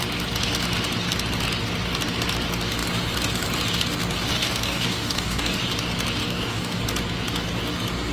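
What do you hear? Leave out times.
Model trains running on a layout.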